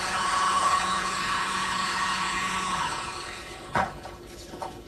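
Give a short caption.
Small electric air compressor running with a steady buzzing hum, driving a handheld air nozzle.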